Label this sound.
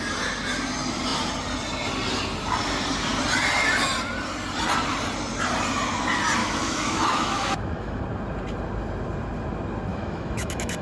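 pig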